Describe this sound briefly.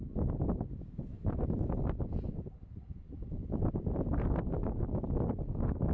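Wind buffeting the microphone.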